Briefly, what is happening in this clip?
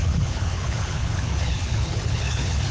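Outdoor ambience: a steady low wind rumble on the microphone.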